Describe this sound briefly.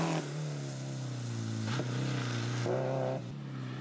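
Subaru Impreza rally car's turbocharged flat-four engine driven hard on a stage, its pitch climbing and dropping over and over as the driver accelerates, shifts and lifts for corners, over several passes.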